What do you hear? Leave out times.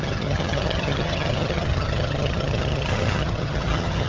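Engines of several vintage Allis-Chalmers farm tractors running as the tractors drive slowly past one after another.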